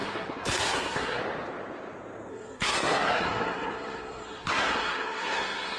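Shotgun shots, four of them: one at the very start, then about a half, two and a half and four and a half seconds in. Each shot is followed by a long rolling echo that slowly fades.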